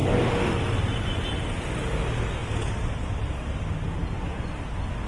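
Road traffic with a steady low rumble. A louder rush swells at the start, as a vehicle goes by, and fades over the next couple of seconds.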